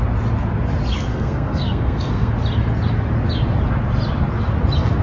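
A small bird chirping over and over: short, downward-sliding chirps about two a second, starting about a second in, over a steady low background rumble.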